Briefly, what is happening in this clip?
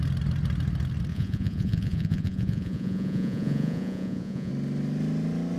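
Honda Valkyrie's flat-six engine idling.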